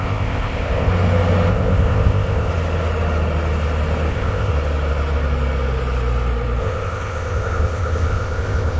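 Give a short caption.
Heavy diesel engine of an earthmoving machine running steadily under work.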